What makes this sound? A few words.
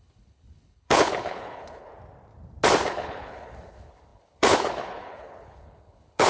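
pistol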